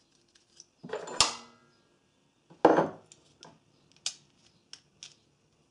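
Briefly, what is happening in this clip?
Metal welding earth clamp being handled and fitted, with scattered light metallic clicks and clinks as its spring jaws and parts are worked.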